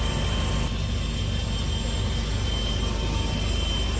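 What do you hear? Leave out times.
Steady engine drone inside a small aircraft's cabin in flight: a deep, even rumble with a few steady whining tones over it, unchanging throughout.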